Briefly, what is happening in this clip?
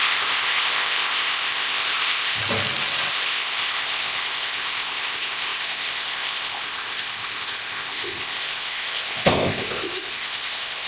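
Chicken wings in a thick tomato sauce sizzling steadily in a nonstick wok while being stirred with a wooden spatula, with a few knocks of the spatula on the pan.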